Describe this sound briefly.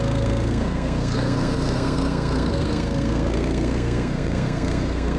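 Small air-cooled gasoline engine on a jon boat's stern running steadily under way, with wind and water rush over it.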